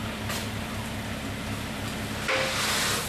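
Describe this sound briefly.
Dump truck's engine running and speeding up as the hydraulic hoist lifts the loaded bed.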